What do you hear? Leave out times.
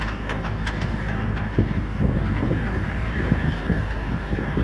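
Small motorcycle engine running steadily as it rides a rough dirt farm track, with irregular knocks and rattles from the bumps.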